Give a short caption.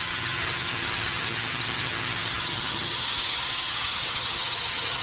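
Scotchman CPO315 HFA cold saw running steadily: a constant motor hum and hiss.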